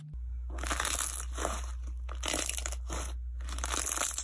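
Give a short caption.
Jelly slime with chunks of melamine-sponge 'peach flesh' being squeezed and pressed by hand, giving wet, crackly crunching in irregular bursts as the sponge pieces are crushed.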